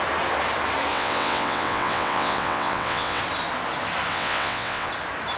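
A small songbird sings a fast string of short, high two-part notes, about three a second, over a steady background rush of distant noise.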